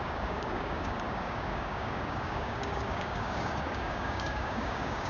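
Steady outdoor background noise, a low rumble and hiss like distant traffic, with no distinct event standing out.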